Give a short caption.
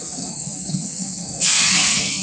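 VMC850 CNC vertical machining center drilling steel plate under coolant: a steady hiss of coolant spray over the machine's low hum.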